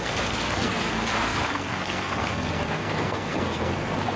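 Small box truck's engine running as it drives slowly through potholes and puddles, with steady tyre and road noise.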